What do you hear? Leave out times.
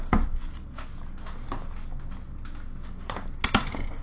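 Cardboard trading-card boxes being unwrapped and handled: wrapping tearing and crinkling, with many scattered clicks and knocks as the boxes are picked up, opened and set down.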